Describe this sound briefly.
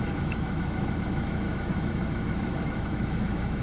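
Vehicle engine idling steadily with a low rumble.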